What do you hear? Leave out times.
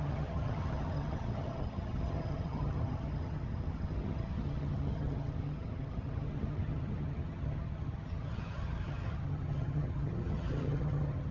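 Steady city road traffic: cars and other vehicles driving past on the street alongside, as a continuous low rumble that swells and fades as they pass.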